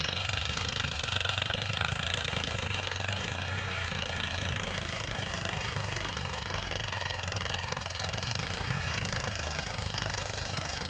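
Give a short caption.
Several small diesel tractor engines running together under load while scraping sand with rear blades. Their overlapping engine notes hold steady.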